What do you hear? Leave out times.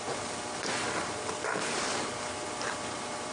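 Four light clicks and taps as a soldering iron and fingers work the lugs of a BNC connector.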